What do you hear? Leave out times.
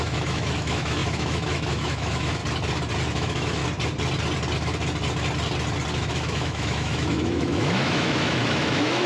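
Procharged Firebird drag car's engine heard from inside the cockpit: running steadily at the starting line.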